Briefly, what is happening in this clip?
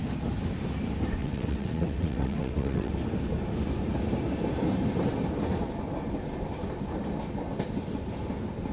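Wheels of a moving express train clattering steadily over the rails, heard from an open coach door.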